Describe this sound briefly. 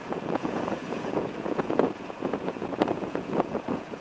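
Buell XB9SX's air-cooled V-twin running at low speed behind a slow truck, heard from a camera clamped to the handlebars, with wind on the microphone.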